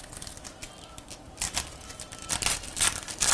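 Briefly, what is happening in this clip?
Foil wrapper of a baseball trading-card pack crinkling and tearing as it is ripped open by hand.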